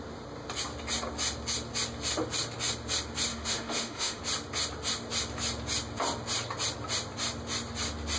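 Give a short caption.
Praying mantis chewing a moth close to the microphone.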